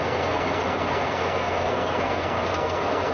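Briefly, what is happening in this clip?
M35A2 2½-ton military truck heard from inside its cab while driving: the turbocharged multifuel diesel engine and drivetrain run steadily under heavy road and cab noise.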